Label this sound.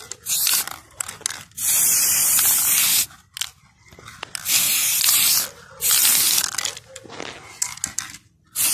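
spray can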